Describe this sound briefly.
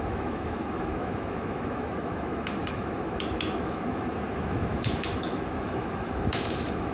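Hard plastic toy fruit pieces clicking and knocking together and against a plastic basket as they are handled.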